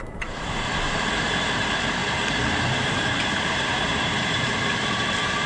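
Low car-cabin rumble with a couple of clicks, then an abrupt switch less than half a second in to a steady rumble of idling fire apparatus engines beside a burning pickup truck, with several steady high whining tones over it.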